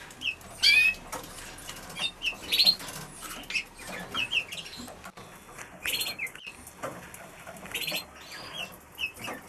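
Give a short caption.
Red mosaic canary hen building her nest: wings fluttering, and the nesting grass rustling and crackling as she works it into the plastic nest pan, with frequent short, high bird chirps scattered throughout.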